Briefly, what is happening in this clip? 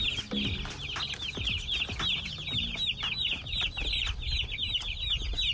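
A flock of chicks peeping continuously: a dense chorus of many overlapping short, high, falling peeps.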